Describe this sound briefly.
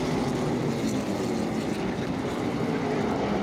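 Race car V8 engines running as a pack of late model stock cars circles the short oval, a steady loud drone with the pitch drifting slightly as cars pass.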